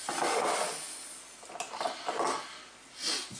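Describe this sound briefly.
Scattered light clicks, taps and short rattles of seasoning jars and a pepper grinder being opened, shaken and set down on a kitchen worktop.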